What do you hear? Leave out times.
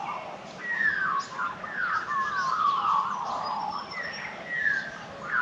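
Australian magpies singing: rich warbling phrases of gliding notes.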